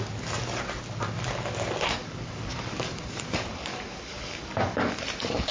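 White plastic sleeve rustling and crinkling as a pen tablet is worked out of it by hand, with a few sharper crackles about one and a half seconds in and near the end.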